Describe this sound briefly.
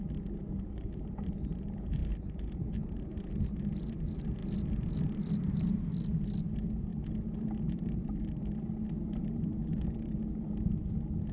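Steady riding noise from a bicycle on the road: wind and tyre rumble with small rattles.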